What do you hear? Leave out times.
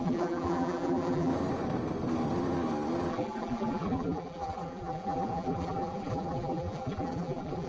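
Two-stroke single-cylinder engine of a Yamaha TZR / MBK X-Power motorcycle bored out to 90 cc, ridden under throttle.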